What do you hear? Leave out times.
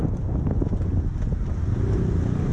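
Wind and road rumble on the microphone of a camera on a moving bicycle.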